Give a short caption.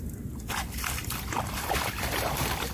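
Water splashing and sloshing at the water's edge in irregular bouts, over a steady low rumble of wind on the microphone.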